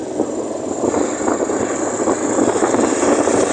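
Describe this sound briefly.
Motorcycle riding on the road.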